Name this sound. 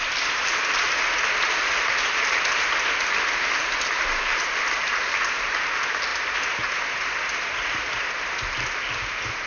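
audience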